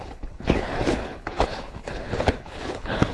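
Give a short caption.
Footsteps on icy, crusted snow: an irregular run of steps.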